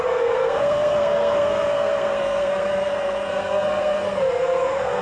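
Brushless motors and propellers of a 5-inch Armattan Marmotte FPV quadcopter whining steadily, recorded onboard. The pitch rises a little under a second in, drops for about a second near the end, then climbs again as the throttle changes.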